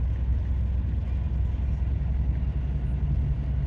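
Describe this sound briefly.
Steady low rumble of a PKP Intercity passenger train running along the track, heard from inside the carriage.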